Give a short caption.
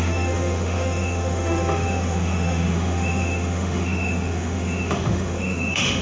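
A steady low engine drone.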